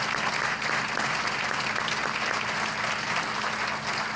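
Audience applauding. One person's claps ring out sharply close to the microphone, about four a second, for the first two and a half seconds, while the applause of the room carries on and slowly fades.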